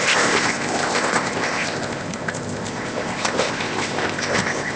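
Water splashing as a child swims across a pool, with many small, irregular splashes from her arm strokes and kicks over a steady wash of water.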